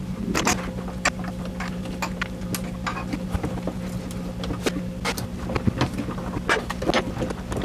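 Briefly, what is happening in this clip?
Small metallic clicks and ticks, scattered and irregular, as a threading die in a tailstock die holder is worked by hand onto aluminium round stock, cutting threads.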